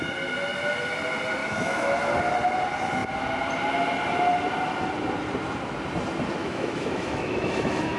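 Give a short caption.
Nankai 8000-series and 1000-series electric train pulling out and accelerating past.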